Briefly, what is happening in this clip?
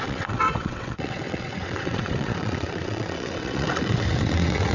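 Toyota Fortuner SUV and Skoda Octavia 1.9 TDI sedan driving slowly on a rough road, their diesel engines running at low speed.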